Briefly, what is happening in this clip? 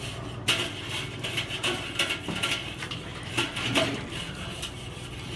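Wire grill brush scrubbing the steel cooking grate of a hot charcoal kettle grill in repeated back-and-forth scraping strokes, scouring off grease left from an earlier cookout.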